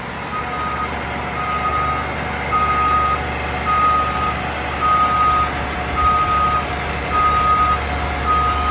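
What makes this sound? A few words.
backup alarm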